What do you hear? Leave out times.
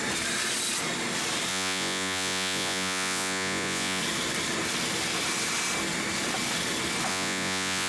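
A few quick clinks of hard pieces.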